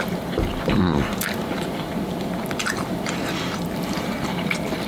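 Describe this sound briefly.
Close-up eating sounds: faint chewing and biting, with small crunches and mouth clicks from fried egg rolls and noodles.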